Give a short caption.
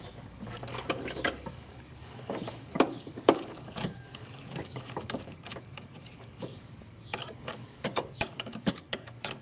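Hand tools working battery terminal clamps and the hold-down bolt: runs of rapid ratchet clicking and metal clinks on the bolts, with pauses between.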